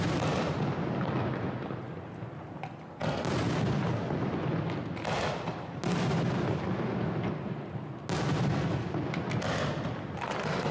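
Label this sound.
fireworks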